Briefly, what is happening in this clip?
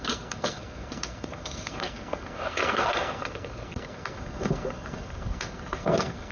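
Metal ladle stirring and knocking against a large metal cooking pot of soup.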